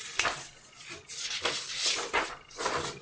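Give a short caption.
Folded sheets of paper rustling and crackling as they are handled, pulled apart and gathered back into a stack, in short bursts with a couple of brief pauses.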